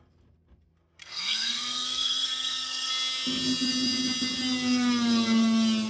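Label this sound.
oscillating multi-tool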